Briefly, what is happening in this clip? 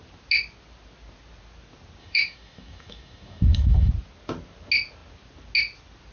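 Bosch Serie 6 washing machine's control panel giving short, high beeps, the key-press feedback as settings are stepped through.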